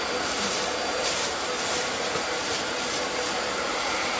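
Thin plastic grocery bag rustling and crinkling in irregular bursts as it is handled and opened. Under it runs a steady, even rushing noise, like a fan or air conditioner.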